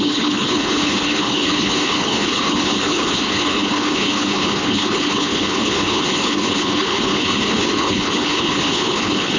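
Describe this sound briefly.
Cafemasy hot-air coffee roaster running mid-roast: its fan blows a steady whir with a constant hum underneath as the beans swirl in the glass roasting chamber.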